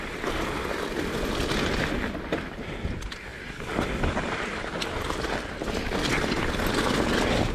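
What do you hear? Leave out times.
Mountain bike riding fast down a loose shale trail: tyres rolling and skidding over shale, the bike knocking and rattling over bumps, and wind buffeting the microphone.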